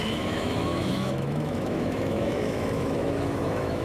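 Several classic motor scooters, Vespas among them, riding past at low speed, their small two-stroke engines running together in an overlapping drone, the notes rising and falling as riders ease on and off the throttle.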